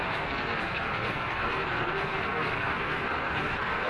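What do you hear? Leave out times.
Toffee wrapping machine running, a steady, dense mechanical clatter of its rapid wrapping cycle.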